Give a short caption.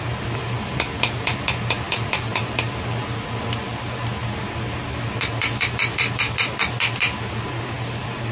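Fingernails tapping quickly on a plastic toy hand mirror.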